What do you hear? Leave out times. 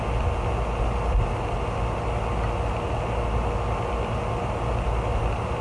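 A metal bow rake lightly scraping and scratching through loose topsoil over a steady background hum.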